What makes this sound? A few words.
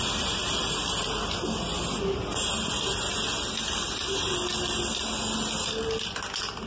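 spray can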